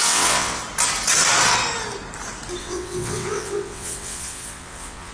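Hot metal firebox stove hissing and sizzling as it is pressed into a puddle of water to cool it: two sharp hisses about a second apart at the start, then a quieter simmering hiss.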